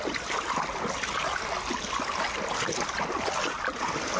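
Floodwater splashing and lapping: a steady run of small, irregular splashes as something moves through the water.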